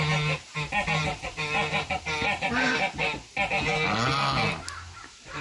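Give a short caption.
Domestic geese honking over and over in a long run of loud calls with short pauses, calling to be fed.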